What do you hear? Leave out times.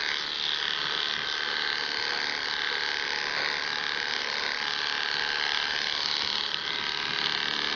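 Electric dog grooming clippers running steadily with a constant motor hum as the blades cut through a West Highland White Terrier's wet coat.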